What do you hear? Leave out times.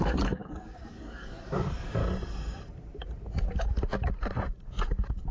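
Water gurgling and bubbling against a submerged camera, with crackles and knocks as it moves.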